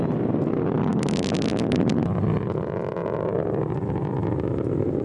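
Distant rocket launch rumbling: a steady deep rumble from the rocket's engines during ascent, with a short spell of sharp crackling about a second in.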